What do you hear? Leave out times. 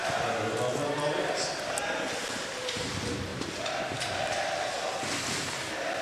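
Ice hockey arena crowd noise: many voices swelling in a repeating pattern, like fans chanting. Over it come sharp clacks and thuds of sticks, puck and bodies against the ice and boards.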